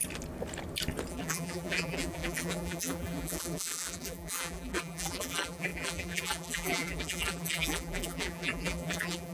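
Close-miked chewing of food, with many crisp crunches and crackles; the loudest run of crunches comes about four seconds in.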